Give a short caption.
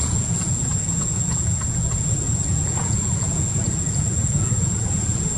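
Insects droning steadily in a high pitch over a low, even rumble of outdoor background noise.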